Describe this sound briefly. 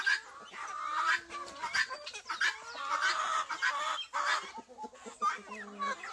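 A mixed flock of chickens and helmeted guineafowl clucking and calling, with many short calls overlapping one another without a break.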